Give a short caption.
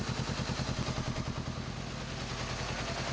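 A 2014 Honda CBR500R's parallel-twin engine idling through a MIVV Suono slip-on exhaust with its dB killer fitted.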